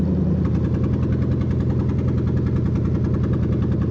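Toyota 3UZ-FE V8 engine running steadily on the test bench. From about half a second in, a fast, even metallic ticking rides on top of it.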